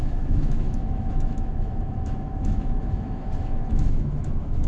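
Switch MetroCity electric bus heard from inside the cabin: a steady whine from the electric drive motor over a heavy rumble of road and tyre noise, with scattered clicks and rattles. The whine stops about four seconds in.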